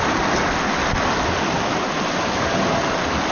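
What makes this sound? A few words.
water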